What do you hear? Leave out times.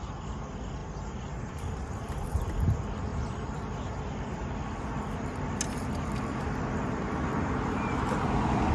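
A vehicle passes by.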